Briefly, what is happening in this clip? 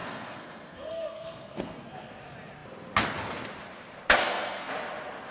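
Skateboard landings and board slaps: about six loud, sharp cracks of the deck and wheels hitting the ramps and floor, spaced irregularly and including a quick double hit. Each one fades out in a long echo from the big hall.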